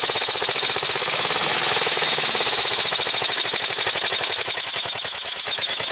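Single-cylinder 11 hp Briggs & Stratton engine running steadily with a rapid, even firing beat, freshly started on a replacement carburetor.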